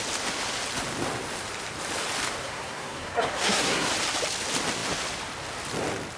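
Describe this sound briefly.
Brown bear lunging through river water after salmon.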